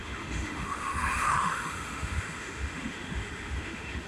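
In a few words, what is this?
freight train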